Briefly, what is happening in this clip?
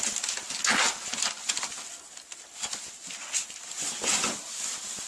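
A ferret wrestling a towel across a woven mat: rustling cloth and a rapid, uneven run of scrabbling clicks.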